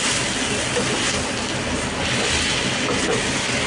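Raw mango slices and granulated sugar being stirred with a wooden spoon in a hot nonstick kadhai, with a steady sizzle and a few faint scrapes of the spoon.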